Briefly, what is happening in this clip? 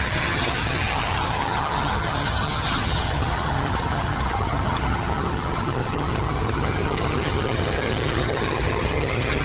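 Roadside ambience: road traffic passing, with a steady low wind rumble on the microphone.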